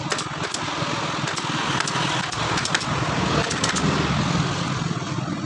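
Pneumatic upholstery staple gun firing staples into a wooden sofa seat frame to fix the leather seat border: about a dozen sharp clacks at an uneven pace, fewer near the end. A steady low rumble runs underneath.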